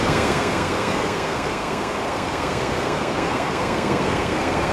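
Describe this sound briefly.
Ocean surf washing steadily against the rocks at the foot of sea cliffs, with wind buffeting the microphone.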